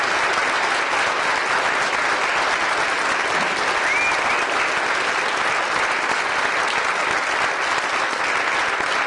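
Theatre audience applauding steadily, with a brief rising whistle-like tone about four seconds in.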